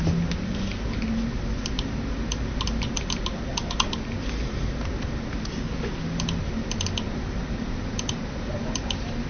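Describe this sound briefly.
Typing on a computer keyboard.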